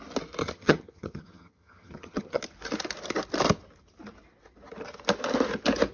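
A dog pawing and tearing at a small cardboard box: cardboard ripping, crinkling and scraping in irregular bursts, with sharp knocks of the box, the sharpest about half a second in and longer stretches of tearing around the middle and near the end.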